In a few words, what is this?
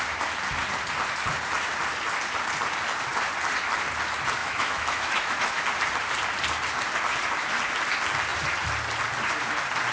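applause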